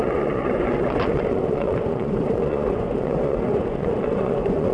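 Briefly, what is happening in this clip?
Steady wind and road noise from a road bike in motion, picked up by a camera mounted on the bike, with occasional knocks from bumps in the path.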